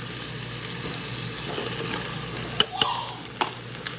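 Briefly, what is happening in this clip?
Ground beef sizzling in a pot while chopped vegetables are tipped in from bowls. Many short clicks and knocks of pieces and bowls against the pot run through the sizzle.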